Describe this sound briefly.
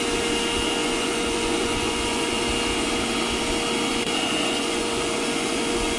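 Electric kitchen mixer grinder with a stainless steel jar grinding dry copra (dried coconut) pieces.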